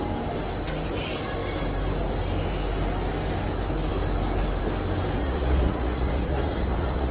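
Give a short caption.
Chairlift running through its boarding terminal: a steady mechanical rumble of the haul rope and chairs passing over the station wheels, with a thin high whine and occasional clicks.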